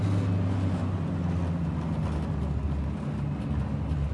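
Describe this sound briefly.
1982 Ski-Doo Elite snowmobile's two-stroke engine running under way on a snow trail. The engine note sags and climbs back a couple of times as the throttle eases and opens.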